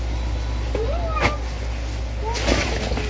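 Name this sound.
cloth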